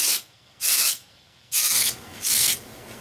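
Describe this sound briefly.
Compressed air hissing through a homemade pen-tube venturi paint sprayer on an air blow gun, atomising paint from a small cup. It sprays in three long bursts.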